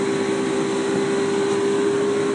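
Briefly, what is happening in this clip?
Motorboat engine running at speed with the wake rushing past and wind on the microphone.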